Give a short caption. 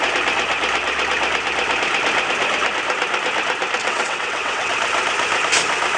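Corded reciprocating saw running steadily, its blade shaking a screened dirt-sifter box loaded with rock and soil, giving a fast, even rattling buzz.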